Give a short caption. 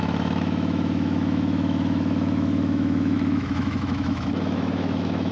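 Harley-Davidson Fat Bob's V-twin engine running under way at a steady cruise.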